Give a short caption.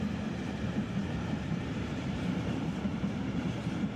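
Freightliner Class 66 diesel locomotive and its long train of loaded hopper wagons passing close by, a steady, loud rumble and rattle of wagon wheels on the track that keeps up evenly as wagon after wagon goes by.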